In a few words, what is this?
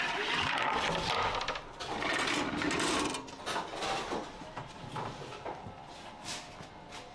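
baker's peel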